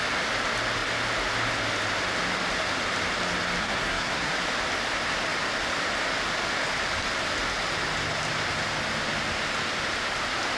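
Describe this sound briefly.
Steady rain falling on a wet parking lot: an even hiss of rainfall with no individual drops standing out.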